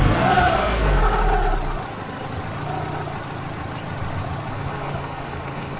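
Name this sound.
car engine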